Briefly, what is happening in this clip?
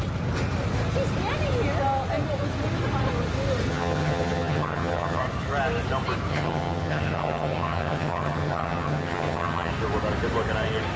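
Farmall tractor's engine running steadily under load, pulling a weight-transfer sled at a slow, even pace, with people's voices talking over it.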